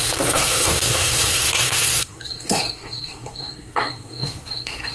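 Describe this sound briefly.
Bacon and eggs sizzling in frying pans.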